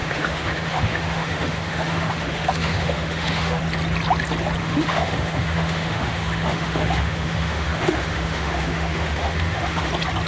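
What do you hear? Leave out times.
Water rushing and gurgling alongside a moving boat in the tidal current, over a steady low hum.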